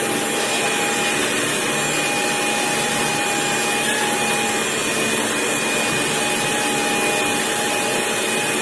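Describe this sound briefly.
Wet/dry shop vacuum running steadily while its hose sucks up loose foam debris from a fiberglass boat hull. Its whine wavers briefly now and then as the nozzle moves.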